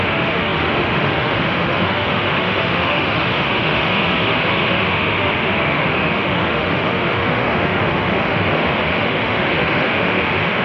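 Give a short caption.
Jet airliner engines running: a steady, loud rushing noise, brightest in the upper mid-range, that swells slightly now and then without a clear rise or fade.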